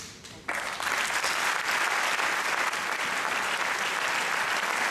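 Audience applauding, breaking out suddenly just under half a second in and holding steady.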